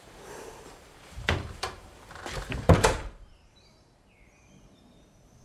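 A door being shut: a few clicks and knocks from the handle and latch, ending in a firmer thud about three seconds in, then near silence.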